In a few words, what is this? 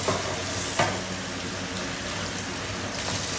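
water tap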